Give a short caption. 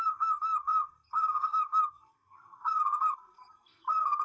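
Zebra dove (perkutut) singing: about ten short phrases of rapid, staccato cooing notes.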